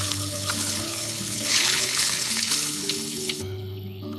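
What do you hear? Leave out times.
Steady crackling hiss of food sizzling in hot oil.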